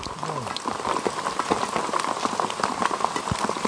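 Heavy rain falling on a tarpaulin shelter: a dense, irregular patter of drops over a steady hiss.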